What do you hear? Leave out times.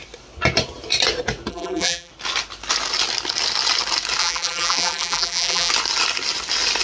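Plastic wrapping crinkling and rustling in the hands as a Funko Soda figure is unwrapped from a black plastic wrap and bubble wrap.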